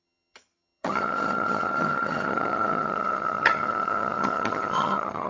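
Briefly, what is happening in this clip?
Espresso machine running in several separate short takes, each starting and stopping abruptly with silence between. Some takes carry a steady high whine over the noise.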